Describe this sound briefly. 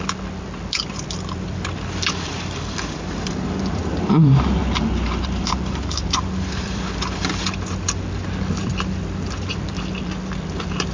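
Close-up mouth sounds of a person biting and chewing a soft sub sandwich, with wet lip smacking and small clicks throughout.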